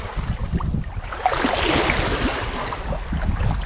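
Water rushing and splashing along the bow of a sailboat under way, in uneven surges, with wind buffeting the microphone.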